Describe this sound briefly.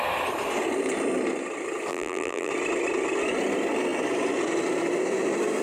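Motor of a radio-controlled construction model running with a steady whine.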